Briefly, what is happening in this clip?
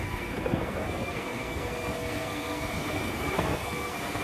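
Fendt tracked tractor's diesel engine running steadily at idle.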